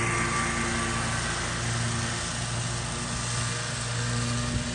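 Gravely zero-turn riding mower's engine running steadily as it mows the lawn.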